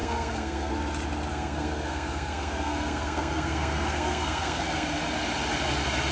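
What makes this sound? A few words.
excavator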